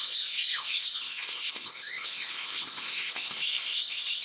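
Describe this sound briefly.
Many caged songbirds chirping and calling at once: a dense, continuous chorus of quick high chirps and short whistled glides.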